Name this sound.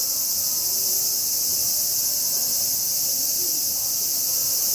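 insects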